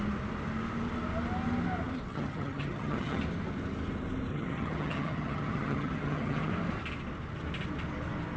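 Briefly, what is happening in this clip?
Mercedes-Benz O405 city bus heard from inside the cabin while driving: engine running under road and tyre noise.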